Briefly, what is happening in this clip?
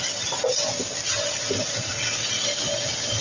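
Peas, diced carrots and edamame sizzling as they sauté in a skillet, with a wooden spoon scraping and tapping the pan as they are stirred.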